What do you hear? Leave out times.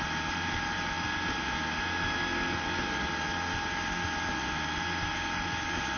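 Electric food processor motor running steadily with a whine as it blends thick hummus, while garlic oil is added through the feed tube.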